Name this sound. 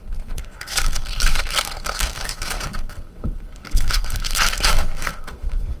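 foil wrapper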